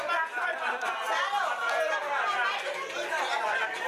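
Several people talking at once: lively, overlapping group chatter.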